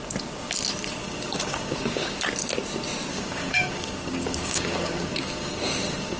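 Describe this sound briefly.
Bacon being bitten and chewed close to the microphone.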